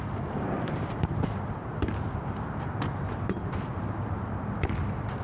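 A volleyball being bumped and tossed back and forth: five sharp smacks of the ball on forearms and hands, unevenly spaced, over low outdoor background noise.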